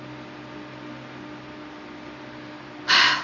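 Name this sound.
breath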